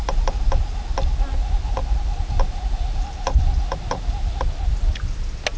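Fishing reel clicking at uneven intervals as the angler works the jig, with a faint steady whine that stops about four and a half seconds in and low wind rumble on the microphone.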